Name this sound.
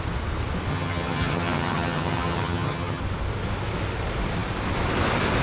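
sea waves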